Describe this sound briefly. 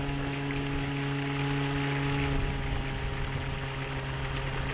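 The brushless electric motor of a Graupner Ti Amo radio-controlled model boat running at speed, heard from on board: a steady whine over the rush and spray of water along the hull.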